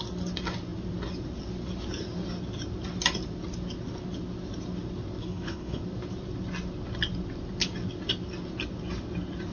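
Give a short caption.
Close-miked chewing of a mouthful of lettuce-wrapped rice: faint, scattered wet mouth clicks and soft crunches of lettuce leaf over a low steady hum.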